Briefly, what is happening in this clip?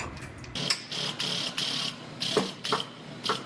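Repeated hammer blows on the crumpled steel of a car's rear body panel, trunk floor and pulling clamp, knocking out collision damage while a frame machine holds it under pull to relieve the tension in the metal.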